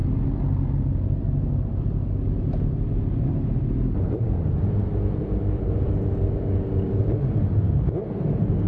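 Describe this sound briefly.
Sport motorcycle engine running as the bike rolls away and accelerates onto the road, the revs rising and falling several times.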